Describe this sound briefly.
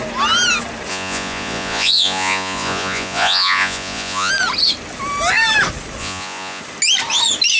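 Macaques calling.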